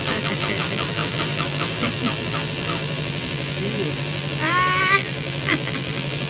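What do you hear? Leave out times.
Motorcycle engine idling steadily, with an even, pulsing beat.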